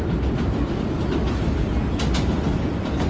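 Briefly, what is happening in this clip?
R143 subway car running on elevated track, heard from inside the car: a steady rumble with many irregular wheel clicks.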